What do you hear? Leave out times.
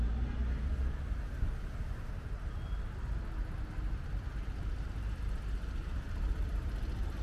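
City street traffic: motor vehicles running past close by.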